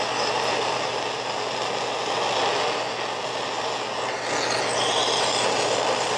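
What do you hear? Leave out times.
Gas soldering torch flame hissing steadily while it heats a copper-to-brass sweat joint as solder is fed in.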